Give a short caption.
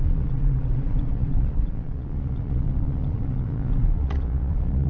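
Straight-piped Jeep SRT V8 exhaust while driving.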